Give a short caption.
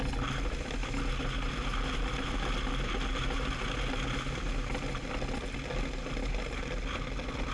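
DN iceboat's steel runners hissing and rumbling across smooth lake ice while under sail.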